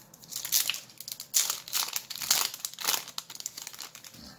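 Crinkling foil wrapper of a Yu-Gi-Oh booster pack being opened and handled, a rapid run of crackles that dies away near the end.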